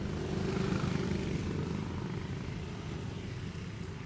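A low, steady rumble like a passing engine, swelling about a second in and then slowly fading.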